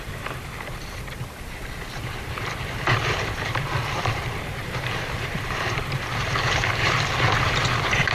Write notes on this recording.
Spring was extremely late this year, but finally the leaves are out on this Himalayan Birch (Betula utilis) and are fluttering in the light breeze. The sound in the branches as picked-up by a piezo contact mic.